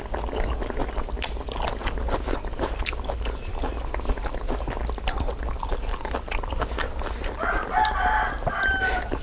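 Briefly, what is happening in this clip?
Close-up eating sounds: noodles being slurped and chewed, with sharp wet smacks and clicks.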